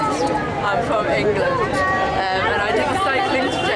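People talking, with voices running on throughout and no other distinct sound.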